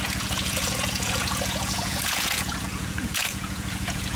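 Water trickling and sloshing as pieces of raw duck meat are washed by hand in a large aluminium pot, with two louder splashes about a second apart past the middle, over a steady low hum.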